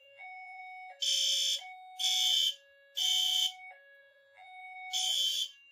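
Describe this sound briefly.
System Sensor ceiling-mount horn strobes sounding the temporal code-3 fire alarm pattern in sync.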